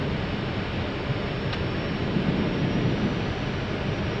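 Steady cockpit noise of an Airbus A319 on final approach with gear and flaps down: an even hiss of airflow over the nose with the engines at approach thrust beneath it. One faint click about two seconds in.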